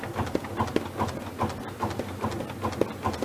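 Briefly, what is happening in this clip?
OSF 300 flexo printing and automatic punching machine running.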